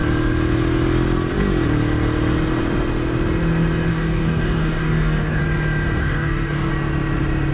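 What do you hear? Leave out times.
Honda CBF500's 499 cc parallel-twin engine running under way, its note rising and falling gently with speed.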